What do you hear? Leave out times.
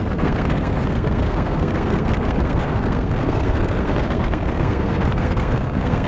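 Loud, steady wind buffeting a microphone held out of a moving passenger train's window, over the train's running noise.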